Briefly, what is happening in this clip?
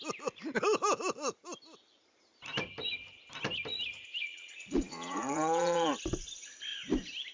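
Cattle mooing.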